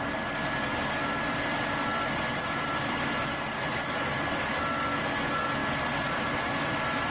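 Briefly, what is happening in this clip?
Diesel engines of parked fire apparatus running at idle close by, a loud, steady drone with faint voices under it.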